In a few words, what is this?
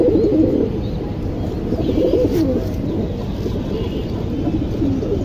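pigeon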